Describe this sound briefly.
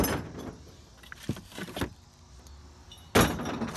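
Rummaging through dumpster debris.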